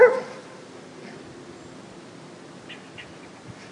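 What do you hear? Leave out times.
A dog yipping.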